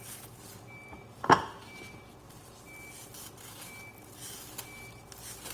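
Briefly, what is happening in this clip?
Julienne peeler scraping down a raw carrot in repeated strokes, shredding it into thin strips.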